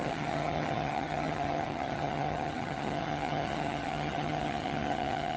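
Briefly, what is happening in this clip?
Keihin-Tohoku Line E233-series electric train pulling out of the station and gathering speed, wheels rolling on long welded rail. It makes a steady running noise with a held tone and higher faint tones over it, the rail-ground sound the rail grinding leaves on long welded track.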